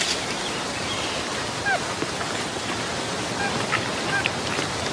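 Tropical forest background: a steady faint hiss with a few short bird calls, one falling chirp about two seconds in and brief calls near four seconds.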